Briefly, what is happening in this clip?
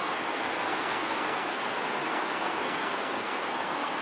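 Storm-swollen river in spate, its muddy floodwater rushing and churning over the bed after heavy rain: a steady, loud wash of turbulent water.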